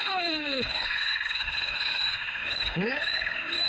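Domestic cat yowling in a standoff with a marten: a long wavering wail that slides down and fades just before the one-second mark, then sweeps up again about three seconds in and holds steady. A steady pulsing chorus of chirping calls runs underneath.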